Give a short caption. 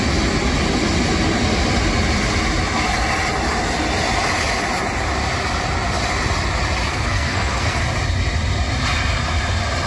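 US Air Force C-17 Globemaster III's four turbofan engines running loud and steady as the transport rolls along the runway, a whine over a deep rush.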